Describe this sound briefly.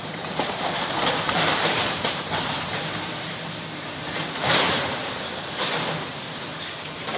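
An excavator demolishing a brick building: rubble crunching, scraping and tumbling as the machine tears at the walls.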